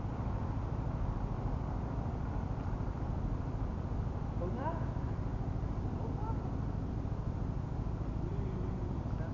Berlin: Vermessungspunkt Friedel- / Pflügerstraße - Klangvermessung Kreuzkölln ::: 06.09.2010 ::: 00:52
Berlin, Germany, 6 September 2010, ~01:00